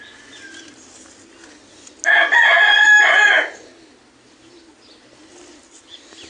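A rooster crows once, about two seconds in; the crow lasts about a second and a half.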